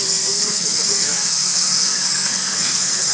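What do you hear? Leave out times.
Insect chorus in the forest: a steady, high-pitched, unbroken drone, with a low steady hum beneath it.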